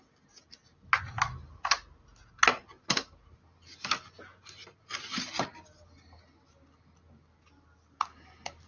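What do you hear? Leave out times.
Thin laser-cut wooden puzzle pieces being pressed out of their sheet and handled: scattered sharp clicks and snaps of wood, with short bursts of wood rubbing and scraping against wood.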